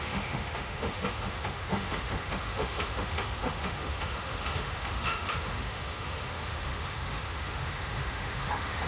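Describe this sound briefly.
Steam tank locomotive No. 6 Renshaw working a goods train towards the listener.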